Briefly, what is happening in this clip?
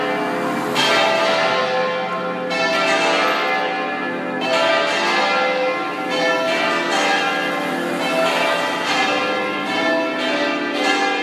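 Full peal of a seven-bell concert in C: the three largest bells swung together in the Treviso style and the four smaller ones swinging freely, all driven electrically.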